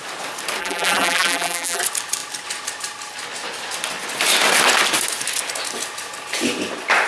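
A Coton de Tulear dog moving through a fabric pop-up play tunnel: the nylon rustles in two brief swells, with scattered light clicks.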